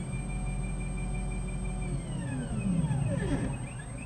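Stepper motors of a belt-driven CNC gantry whining as the thread-laying head moves. The pitch rises as the axis speeds up, holds steady for about two seconds, falls as it slows, then rises again near the end as the next move starts.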